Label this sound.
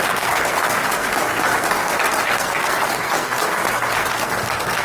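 audience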